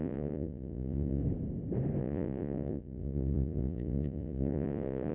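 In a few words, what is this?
wind noise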